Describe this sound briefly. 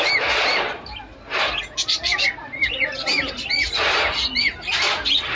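Flock of budgerigars chirping and chattering: many quick rising-and-falling chirps overlapping, mixed with harsher squawks.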